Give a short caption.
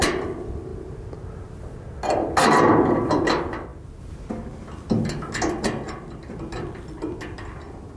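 Metal L bracket and its carriage bolts being handled and fitted against a steel header tube: scattered light clicks, knocks and scrapes.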